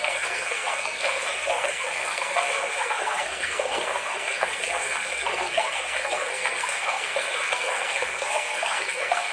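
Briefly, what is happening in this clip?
Water trickling and splashing in a steady, continuous flow, with a faint steady high whine beneath it.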